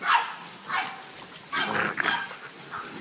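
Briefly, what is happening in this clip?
Dogue de Bordeaux puppies barking and yapping while they play, a long string of short barks with brief pauses between.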